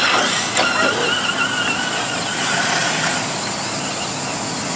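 Electric RC car with a brushless motor running on a dirt track: a sharp knock right at the start and another just under a second in, then a thin, high motor whine that wavers in pitch with the throttle and fades away after about three seconds.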